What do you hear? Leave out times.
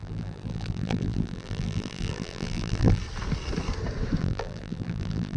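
Cyclocross bike ridden over a sandy, rutted dirt trail: tyres rumbling over the ground, with wind on the microphone and a few knocks as the bike goes over bumps.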